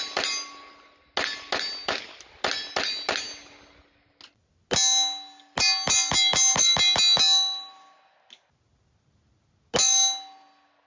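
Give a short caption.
Gunshots from a Glock pistol fitted in a CAA Micro Roni carbine chassis.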